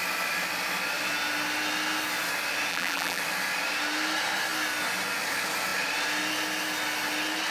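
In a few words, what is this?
table saw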